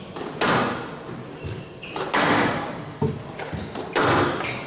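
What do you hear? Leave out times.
Squash rally.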